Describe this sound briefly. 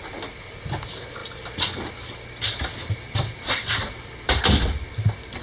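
Footsteps and soft knocks of someone walking through a fifth-wheel trailer's interior.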